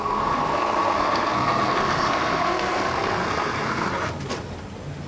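Electric motor and gears of a 1:14 scale radio-controlled truck whining steadily, swelling in the middle and stopping about four seconds in.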